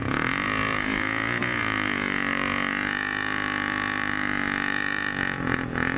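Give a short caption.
Yamaha Grizzly 700 ATV's single-cylinder engine idling low.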